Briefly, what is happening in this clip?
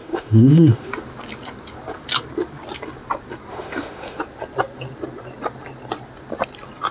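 Close-miked mouth sounds of a person eating chicken gulai and rice by hand: wet chewing, lip smacks and small crunches throughout.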